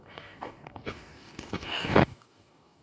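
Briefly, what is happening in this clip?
Footsteps of a person walking, with irregular clicks and rustles from a handheld camera being carried.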